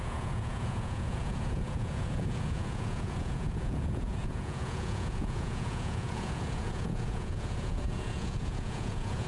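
Quad ATV engines running as the machines pass slowly at parade pace, under a heavy, unsteady low rumble of wind on the microphone.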